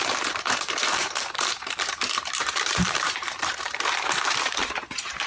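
Clear plastic parts bag crinkling and rustling as it is handled and pulled open, with many small crackles and clicks.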